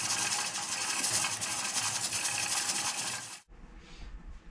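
Mirro-Matic pressure canner venting steam in a loud, steady hiss with a fast rattle from its rocking weighted regulator. The hiss cuts off abruptly about three and a half seconds in, leaving a faint low rumble.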